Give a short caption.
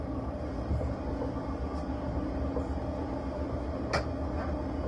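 Vitória a Minas passenger train running along the track, heard from on board.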